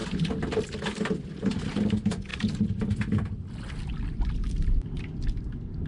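A fishing boat's engine running with wind noise on the microphone, and scattered knocks and rattles in the first half.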